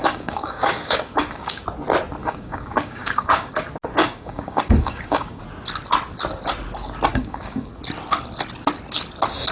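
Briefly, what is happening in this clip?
Close-miked mouth sounds of eating spicy braised enoki mushrooms.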